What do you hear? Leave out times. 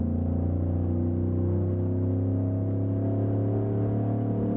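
Ford F-150's 5.0 V8 with an MBRP side-exit exhaust, heard from inside the cab with the windows open.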